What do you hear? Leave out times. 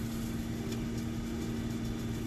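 Combine harvester running steadily under load while harvesting: a constant, loud drone of engine and threshing machinery with a deep steady hum.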